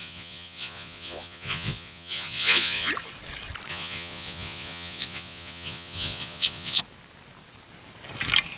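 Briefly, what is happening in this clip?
Hands working a spinning rod and reel: scattered rustles and small clicks.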